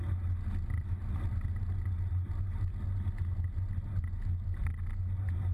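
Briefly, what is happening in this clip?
Steady low rumble of a bicycle being ridden on a paved road, heard through a GoPro HERO-960 mounted on the bike: road vibration and wind noise on the camera housing.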